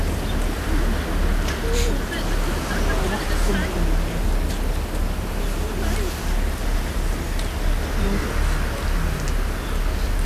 Seahouses breakwater, UK - Foghorn ... Seahouses ...
Foghorn ... Seahouses harbour ... air powered device ... open lavaliers clipped to baseball cap ... background noise ... voices ...